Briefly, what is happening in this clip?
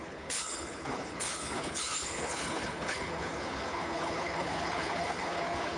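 Diesel freight locomotive sounding its multi-note air horn in long blasts for a road grade crossing.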